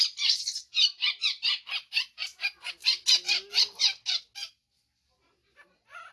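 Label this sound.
baby monkey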